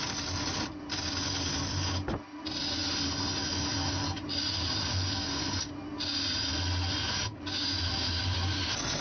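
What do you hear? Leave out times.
Gouge cutting a spinning apple-wood blank on a wood lathe.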